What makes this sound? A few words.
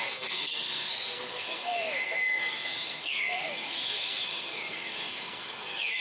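bird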